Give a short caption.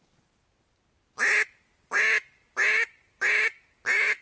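Duck quacking.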